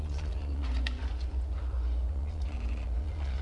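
Camera shutters firing in rapid bursts, like a machine gun, with a dense cluster about two and a half seconds in, over a steady low rumble.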